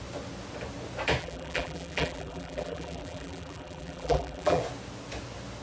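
Light kitchen clatter: three quick knocks and clicks about a second in, then two more a little past four seconds, as things are handled on the counter.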